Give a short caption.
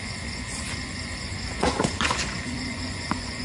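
Tennis balls struck by racquets and bouncing on a hard court: scattered sharp pops.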